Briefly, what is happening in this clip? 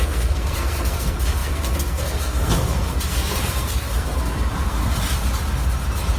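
CSX mixed freight train, diesel locomotives and cars, giving a steady low rumble during slow switching, with scattered light clicks.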